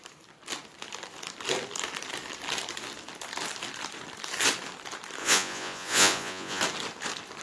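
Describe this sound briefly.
Plastic courier mailer and polythene packaging crinkling and rustling as it is pulled open by hand.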